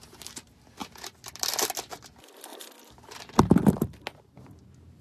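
Granola bar wrapper crinkling and tearing as it is opened by hand, with a sharper rustle about two seconds in and one louder knock a little past halfway.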